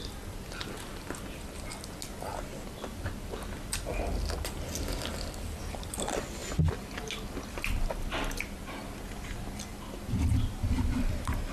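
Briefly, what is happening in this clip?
Close-up mouth sounds of someone eating spiced chicken and mutton curry by hand: chewing, biting and wet lip smacks, with many sharp clicks.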